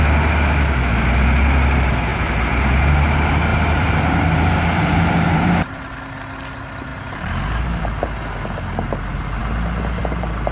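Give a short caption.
SEM wheel loader's diesel engine running under load, revving up and settling back several times, over a steady high hiss.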